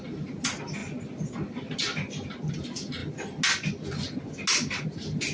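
LG clothes dryer running near the end of its cycle, with the Cool Air stage lit and one minute left: a steady low rumble of the turning drum with irregular clicks and ticks from the tumbling load, two of them louder a little past halfway.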